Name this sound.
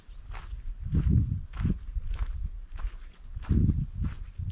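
footsteps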